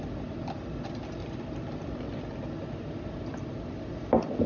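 Water poured faintly from a glass measuring cup into a plastic cup, then the glass cup set down on the table with a sharp knock about four seconds in, followed by a lighter tap.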